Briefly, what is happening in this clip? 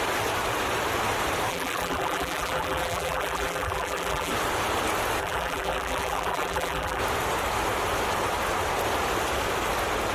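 Steady rushing of moving water swirling in eddies and boils at the surface.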